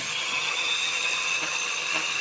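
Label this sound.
rotary tool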